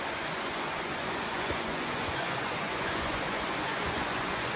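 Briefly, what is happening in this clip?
Steady rushing of flowing water, an even hiss with no breaks or distinct events.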